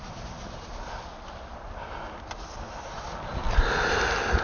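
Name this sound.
breathing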